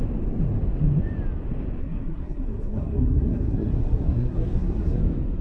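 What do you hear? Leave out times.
Wind buffeting the camera's microphone in paragliding flight: a loud, steady low rumble of rushing air.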